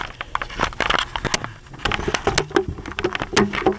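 Handling noise: irregular clicks, knocks and rubbing as a camera is pushed into the bag compartment of an upright vacuum cleaner, with the vacuum not yet running.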